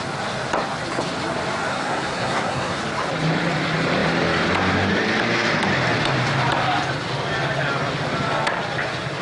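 Heavy butcher's cleaver chopping raw chicken on a wooden block: about seven sharp, irregular chops over steady street noise. A louder rushing sound with a low hum swells up in the middle.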